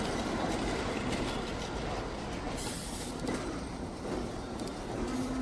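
Subway train running into a station: a continuous rumble of wheels on track, with a brief high hiss about three seconds in and a steady low tone near the end.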